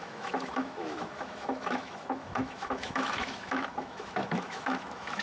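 Water sloshing and splashing in a plastic bucket as it is stirred, with irregular splashes and knocks a few times a second: urea and molasses being mixed into water for a straw silage treatment.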